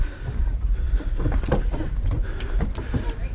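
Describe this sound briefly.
Wind buffeting the microphone as a low, continuous rumble.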